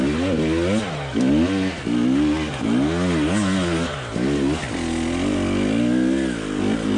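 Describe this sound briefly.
Enduro dirt bike engine revving up and down over and over as the throttle is worked and released on a slow, steep technical climb.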